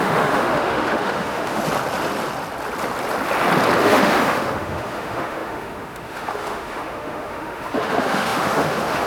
Saint-Jean-Cap-Ferrat, France - Gentle waves at Cap Ferrat
Recorded w/ a ZOOM H1